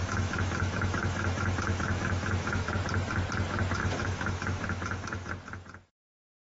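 Small model Ringbom Stirling engine running, with a light, even clicking about four to five times a second over a low hum. The sound cuts off suddenly about six seconds in.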